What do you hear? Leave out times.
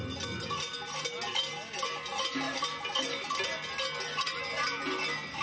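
Large cowbells worn by Krampus-costumed figures clanging continuously and irregularly as they move, many strokes overlapping.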